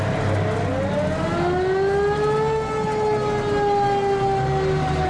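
A vehicle siren winds up about half a second in, rising in pitch, then holds and slowly sinks, over the low, steady running of the passing WWII military vehicles' engines.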